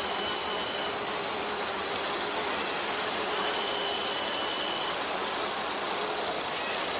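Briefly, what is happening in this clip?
A steady, high-pitched chorus of crickets singing in unbroken trills at two pitches.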